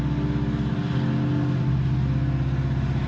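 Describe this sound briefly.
Several Montana Rail Link SD70ACe diesel-electric locomotives, with EMD two-stroke V16 engines, passing under power.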